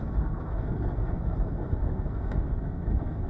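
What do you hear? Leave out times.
Scattered sharp clicks of a plastic phone case being handled and its back cover closed, over a steady low background rumble.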